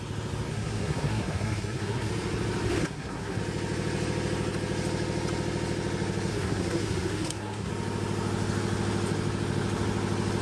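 Bajaj Avenger motorcycle engine idling steadily at a low, even beat, with a brief click about seven and a half seconds in.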